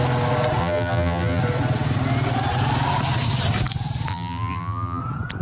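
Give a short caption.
Passing motor traffic.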